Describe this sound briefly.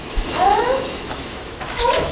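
Bible pages being turned.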